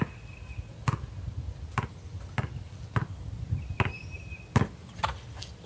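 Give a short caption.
Basketball bouncing on a concrete court.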